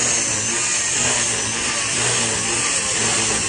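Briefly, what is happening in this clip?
Blade 130X micro electric RC helicopter in flight: the high-pitched whine of its motors and spinning rotor blades wavers up and down in pitch as throttle and pitch change.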